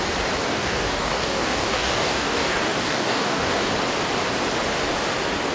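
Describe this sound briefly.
Ocean surf breaking and washing through the shallows as a steady rush.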